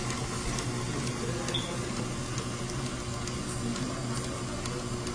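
A steady low hum with a few faint light ticks.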